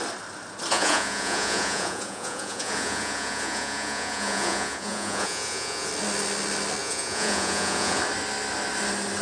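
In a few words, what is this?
sewing machine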